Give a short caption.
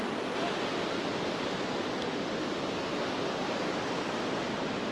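Ocean surf washing in steadily, with a couple of waves swelling louder.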